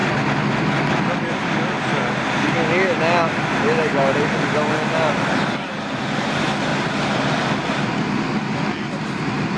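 Fire engine running steadily, a constant engine hum under broad noise. People's voices call out in the middle.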